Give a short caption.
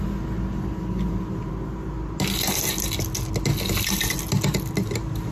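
Ice cubes clattering into a ribbed glass mug in several quick bursts.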